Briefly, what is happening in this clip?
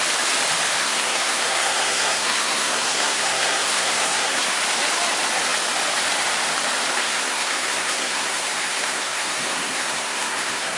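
Fountain jets splashing steadily into a stone basin.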